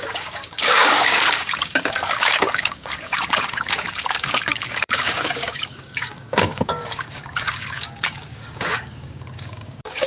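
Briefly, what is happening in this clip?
Water splashing and sloshing in a stainless-steel bowl as hands scrub a whole plucked duck, in irregular bursts with a few sharp knocks.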